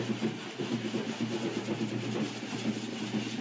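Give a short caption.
Handheld correfoc fireworks (carretilles) fizzing and hissing steadily as they spray sparks, with a dense rough crackle underneath.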